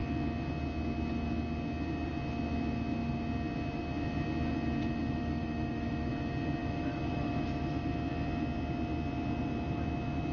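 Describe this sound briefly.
Steady jet noise inside the cabin of a Boeing 737-800 climbing after takeoff, heard from a window seat by the engine: the CFM56-7B turbofans' low rumble with a few steady whining tones above it, and a low hum that fades in and out.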